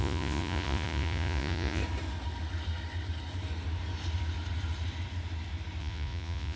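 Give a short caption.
Freight train of autorack cars rolling past close by: a steady rumble with wheels clicking over the rail joints.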